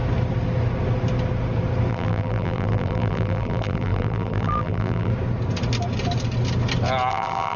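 John Deere combine running under load, a steady drone heard from inside the cab, with scattered light ticks about five and a half seconds in. Near the end a held, pitched tone with several overtones comes in for about a second and a half.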